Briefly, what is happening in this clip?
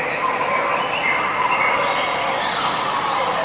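Bathtub tap running, water pouring steadily into shallow bathwater.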